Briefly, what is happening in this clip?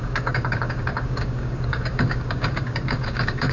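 Typing on a computer keyboard: bursts of quick keystrokes separated by pauses.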